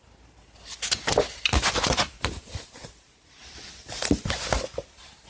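Handling noise of a paperback book being closed and turned over: paper and cover rustling with sharp knocks, in two bursts about a second and about three and a half seconds in, and a smaller one near the end.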